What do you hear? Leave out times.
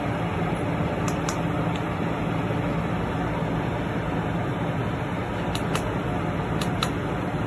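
Orison low-profile bladeless ceiling fan running with a steady airy whir and a low hum, with scattered light clicks and a quick run of clicks late on.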